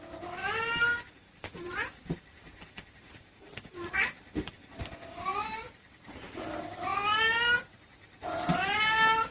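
A cat meowing again and again: about six calls, the longer ones rising in pitch and then holding, with a few short, clipped calls between them.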